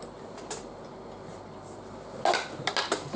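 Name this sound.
cutlery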